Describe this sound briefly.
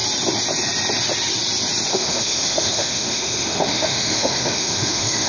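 Freight train of open gondola wagons rolling past: a steady hiss and rumble of steel wheels on the rails, with frequent short clacks as the wheels cross rail joints.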